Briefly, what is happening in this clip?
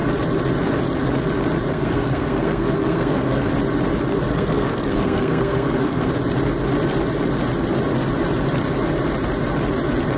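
Steady cabin noise inside a Boeing 737-800 taxiing on the ground: an even rumble and hum from its CFM56-7B jet engines at low taxi thrust.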